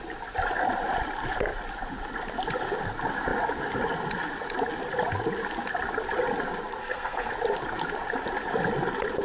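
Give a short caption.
Muffled underwater sound picked up by a submerged camera: water gurgling and sloshing, with scattered sharp clicks and knocks.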